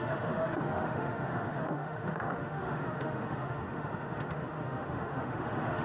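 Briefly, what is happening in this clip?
Steady hum of street traffic.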